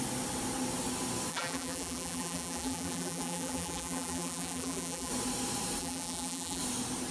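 Steady hum with a hiss from powered-up machine-shop equipment standing idle, with a few even tones under the hiss. There is a single sharp click about one and a half seconds in.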